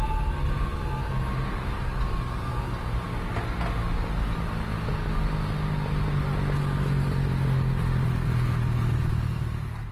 Keelung, Taiwan - Emergency ambulance
Emergency ambulance, Sony PCM D50 + Soundman OKM II
基隆市 (Keelung City), 中華民國